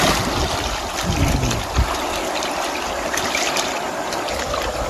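River water splashing and sloshing around a person standing in it, with the fading end of a big splash at the start and a thump about two seconds in, as a pig's head is washed by hand in the water.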